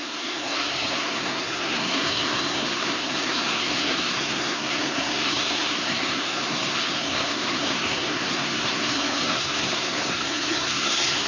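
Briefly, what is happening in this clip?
Shielded metal arc (stick) welding arc crackling and hissing steadily as the electrode burns.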